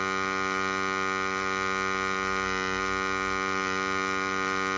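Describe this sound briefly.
MIG welding arc on a DIY CNC welding rig, a steady humming buzz that runs without a break as the torch lays a continuous bead.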